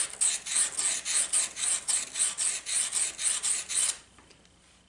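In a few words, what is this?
sharpening stone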